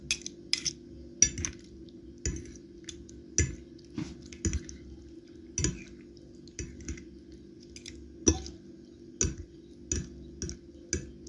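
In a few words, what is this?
utensil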